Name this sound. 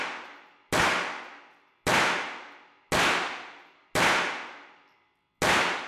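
rifle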